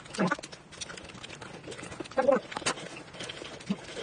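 Close-miked eating sounds: wet chewing and smacking with many sharp mouth clicks, and two louder wet bursts about half a second and two and a half seconds in.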